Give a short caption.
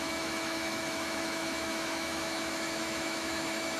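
Bee vacuum running steadily as its hose sucks live bees off the comb in a wall cavity, a continuous motor whine.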